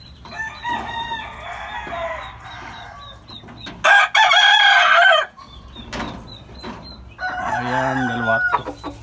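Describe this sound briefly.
Roosters clucking and calling.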